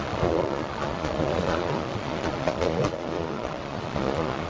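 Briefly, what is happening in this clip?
Narrow-gauge passenger car rolling along the track, heard from its open rear platform: a steady rumble with irregular clattering of the wheels over the rails.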